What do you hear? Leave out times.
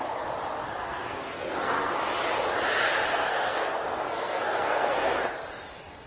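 Kawasaki T-4's twin turbofan engines.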